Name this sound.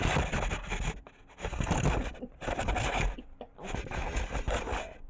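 microphone rubbing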